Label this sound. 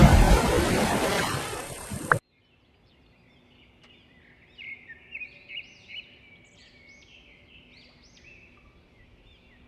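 birds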